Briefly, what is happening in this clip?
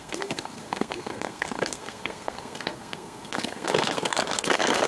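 Crackling and rustling handling noise as cats and a dog rub their fur, faces and noses against the recording iPod and its microphone.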